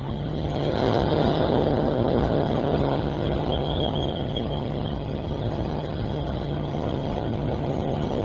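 Sea waves surging and breaking against a rock ledge, with wind buffeting the microphone; the wash swells a second or so in and then settles to a steady rush.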